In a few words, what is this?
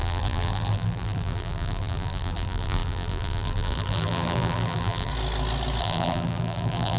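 car engine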